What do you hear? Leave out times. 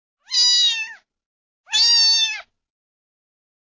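Domestic cat meowing over and over.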